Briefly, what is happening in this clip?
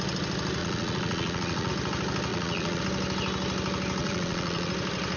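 EM190 10 hp single-cylinder diesel engine running steadily, a fast even chugging of firing strokes.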